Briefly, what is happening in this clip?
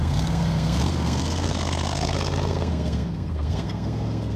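1979 Ford one-ton truck's engine revving as the truck pulls away across grass, its pitch stepping up and down several times.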